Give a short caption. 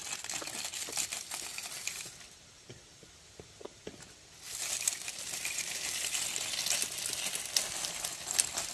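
Black well drop pipe, with the pump wire taped to it, scraping and rustling as it is fed by hand down into the well casing and dragged along the ground.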